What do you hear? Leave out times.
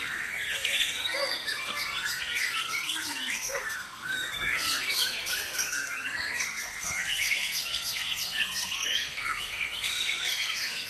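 Several caged white-rumped shamas (murai batu) singing at once, a dense overlap of loud whistles, gliding notes and fast repeated trills with no pause.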